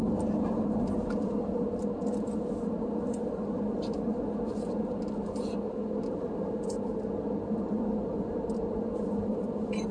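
Steady engine and road noise heard inside a moving car's cabin: an even low hum, with a few faint ticks.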